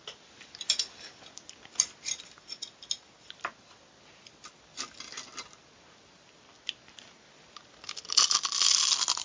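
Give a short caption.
Close-miked crunching and chewing of crisp, crumb-coated fried chicken snack pieces.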